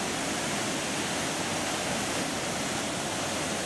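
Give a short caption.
Several small waterfalls pouring over rock ledges into a narrow canyon: a loud, steady rush of falling water.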